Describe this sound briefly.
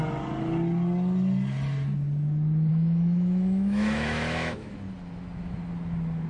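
A performance car's engine revving hard under full throttle, its pitch climbing through the gears with a drop at each upshift.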